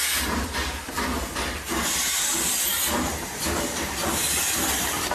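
Sound of a full-size steam train running: a steady hiss over a low rumble, with irregular beats.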